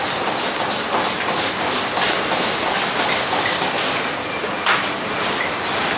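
Crackling and small ticks of an old glued neoprene drysuit neck seal being peeled away from the suit fabric by hand, with a sharper click about four and a half seconds in, over a steady hiss.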